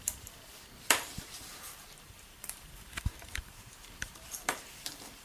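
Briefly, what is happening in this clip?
Scattered small sharp clicks and taps of plastic strap fasteners being unclipped from a fabric monitor case.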